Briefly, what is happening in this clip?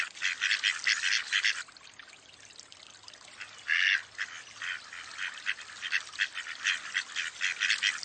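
Mallard ducks.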